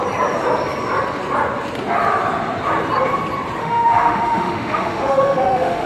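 A dog yipping and whining in short high calls, over steady crowd chatter in a large hall.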